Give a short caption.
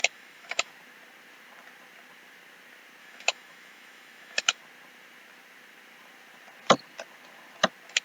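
Computer mouse clicking.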